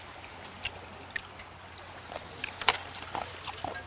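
Chopsticks clicking against plates and a person chewing seafood, with one sharp click about three seconds in. A steady low wash of sea waves and wind runs underneath.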